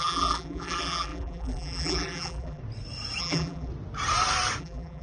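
Radio-controlled LESU tracked skid steer loader model working its bucket and tracks: a string of short whining bursts, each about half a second long, as the arms lift and the bucket tilts. A few quick rising whines come in as it drives and turns.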